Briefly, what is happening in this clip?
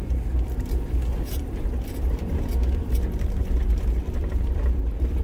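A vehicle driving: a steady, deep rumble of engine and road noise.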